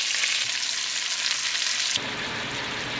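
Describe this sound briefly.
Chicken thigh and garlic cloves sizzling in fat in a frying pan, a dense, bright crackle.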